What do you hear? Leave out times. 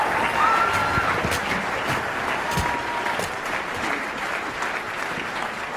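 Theatre audience applauding.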